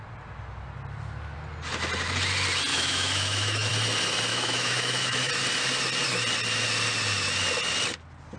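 Cordless drill boring into the underside of a cast aluminum piston to take weight off it. The drill runs up to full speed about one and a half seconds in, cuts with a steady whine for about six seconds, then stops abruptly.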